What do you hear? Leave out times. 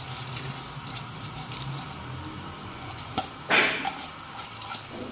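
Soaked rice being pushed off a china plate into a pot of hot water.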